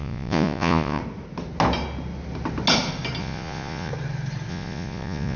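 Metal socket tool clinking on the retaining nuts of a Toyota VVT-i engine cover as they are undone: four sharp metallic clinks in the first three seconds, over a steady low hum.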